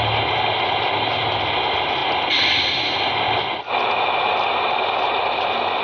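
Scale RC Hino dump truck's drive motor and gearbox running with a steady whine as it drives over gravel. The sound dips briefly and changes about four seconds in.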